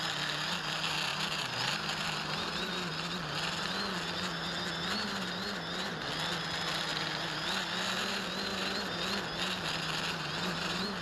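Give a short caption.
Quadcopter motors and propellers running in flight, heard from a camera mounted on the craft: a steady buzzing drone whose pitch wavers up and down with the throttle, over a constant hiss.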